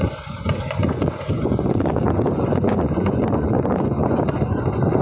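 Road vehicle running, with wind buffeting the microphone in a steady low rumble.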